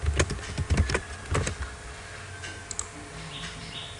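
Computer keyboard typing: a quick run of keystrokes in the first couple of seconds, then only a faint steady hum.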